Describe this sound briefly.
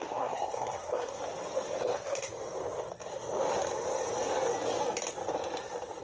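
Plastic toy fire truck's wheels rolling over a hard floor as it is pushed by hand, a rough rolling noise that swells and eases, with a few light plastic clicks.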